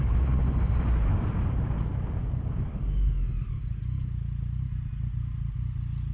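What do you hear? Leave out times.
Yamaha FZ-09's three-cylinder engine running under way, with heavy wind noise over the microphone.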